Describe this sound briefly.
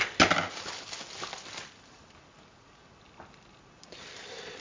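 Bubble wrap being pulled open and handled by hand, crinkling and crackling irregularly.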